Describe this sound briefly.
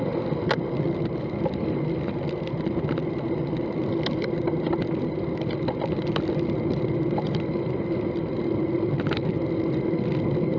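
Bicycle riding at cruising speed on asphalt: steady wind and tyre noise on the microphone, with scattered sharp clicks and rattles from the bike over bumps.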